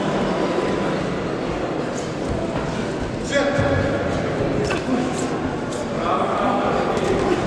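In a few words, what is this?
kickboxing match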